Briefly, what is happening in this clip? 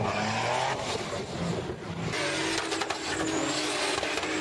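Toyota Land Cruiser 4x4 engines revving hard on sand dunes, the pitch rising and falling repeatedly as the drivers work the throttle, over a steady hiss of noise.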